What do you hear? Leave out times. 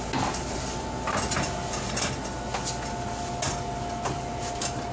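A handful of irregular knocks and clicks.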